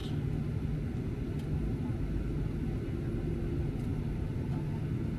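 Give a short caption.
Steady low rumble and hum inside the cabin of a Boeing 737-800 taxiing, its CFM56-7B turbofan engines at low taxi power.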